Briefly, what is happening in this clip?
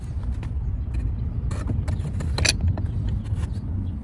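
Steady low rumble with a few sharp clicks and knocks as a crucible full of aluminium scrap is handled and lowered into a furnace; the loudest knock comes late on.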